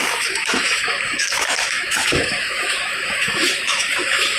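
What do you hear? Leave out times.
Irregular rustling and scuffing of people moving about on foot close by.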